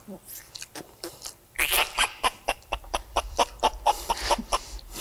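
A man gagging and dry-heaving in a rapid string of short spasms, starting about two seconds in: he is close to throwing up from eating a huge burger too fast.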